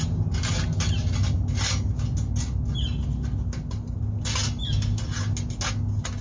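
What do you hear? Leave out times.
Thin stainless steel plates clicking and scraping against the panels of a folding stainless steel wood stove as they are fitted over its side vent holes.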